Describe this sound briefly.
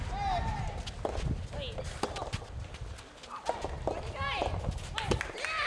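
A soft tennis rally: the rubber ball is struck by rackets and bounces off the court in sharp knocks, and players' feet move on the court. Voices and shouts come and go throughout, over a steady low rumble.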